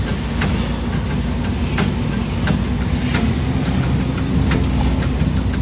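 Engine and road rumble of a moving vehicle heard from inside its cabin, with scattered light clicks over the steady drone.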